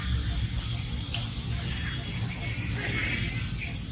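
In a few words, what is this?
bird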